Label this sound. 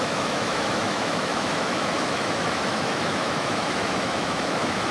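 river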